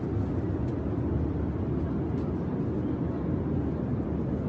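Airliner passenger cabin noise: a steady low rumble.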